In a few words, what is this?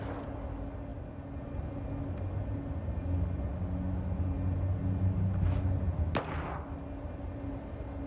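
catcher's mitt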